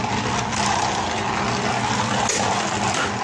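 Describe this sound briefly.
Two Beyblade Burst tops, Winning Valkyrie and Hercules, spinning on a metal stadium floor: a steady scraping whir.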